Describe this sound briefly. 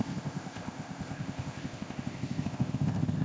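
Small engine of a motorized outrigger banca running with a rapid, even putter as the boat pushes out through the surf.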